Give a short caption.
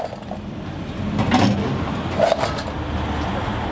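Snack-stall kitchen work: scattered clicks, knocks and clatter of utensils and containers over a steady background of traffic and equipment noise.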